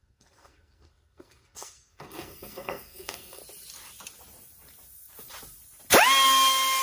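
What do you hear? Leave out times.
Pneumatic cut-off tool with a small abrasive wheel whining at full speed with a hiss of air, dipping briefly as it bites into a steel rivet head on the rake.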